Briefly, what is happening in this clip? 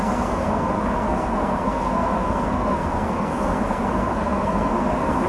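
Steady hum of a stationary 205-series electric train with a steady high tone in it, heard from the driver's cab as it stands at a platform.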